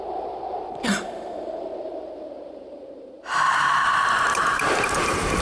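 A faint steady hum with one short breathy puff about half a second in. A little past halfway it gives way abruptly to glowing coals crackling: a steady hiss with scattered sharp pops.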